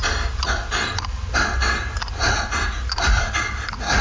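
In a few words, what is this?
breathing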